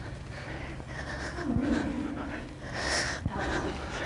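A woman breathing hard and straining with forced exhales as she does strict pull-ups on a bar, a low grunt about a second in. Two faint knocks can be heard along with it.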